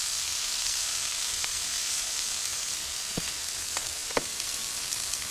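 Chanterelle mushrooms sizzling in a hot frying pan, a steady hiss. A few light knife taps on a wooden chopping board come around three to four seconds in, as rosemary is chopped.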